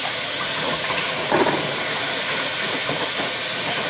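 Kitchen tap running steadily into the sink during dishwashing, a constant hiss of water.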